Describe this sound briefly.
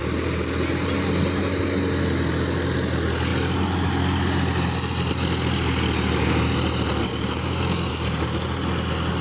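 Sonalika DI-50 RX tractor's diesel engine running steadily as the tractor works in deep mud.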